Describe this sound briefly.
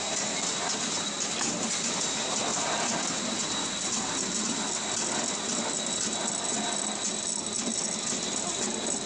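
Winery grape-reception machinery (conveyor and destemmer) running with a steady high whine and continual rattling clicks.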